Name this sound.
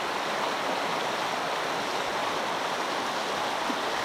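stream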